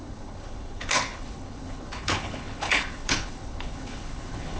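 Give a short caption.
A door being unlocked and opened: a few sharp clicks and knocks.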